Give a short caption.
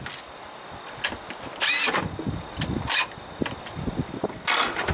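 Cordless drill-driver run in reverse in short bursts, backing screws out of boards, about ten quick spurts spread unevenly through the stretch.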